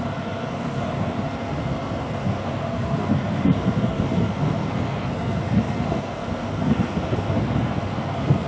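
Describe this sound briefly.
International DT530 8.7-litre inline-six turbo diesel of a bucket truck idling with a steady hum and whine. Louder low rumbles come and go.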